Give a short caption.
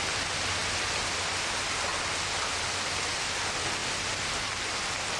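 Heavy rain mixed with golf-ball to tennis-ball size hail pelting pavement and vehicles, a dense, steady hiss that does not let up.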